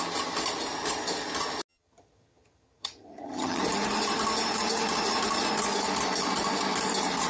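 Kenwood Prospero kitchen machine running, its motor turning the dough hook in an empty stainless steel bowl now that the head is locked down. The running stops abruptly about two seconds in, then starts up again a second later, builds up and runs steadily until it fades near the end.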